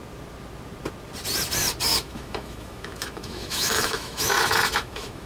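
Cordless drill driving screws into a wooden board, in two bursts with a motor whine that winds up and down, about a second in and again about three and a half seconds in.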